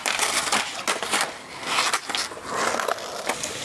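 Skateboard on concrete: repeated sharp clacks and knocks of the board, with a scraping slide of the board along a concrete ledge a little past the middle.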